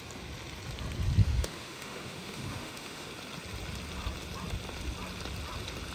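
A frying pan of octopus pieces and tomatoes sizzling steadily over the heat.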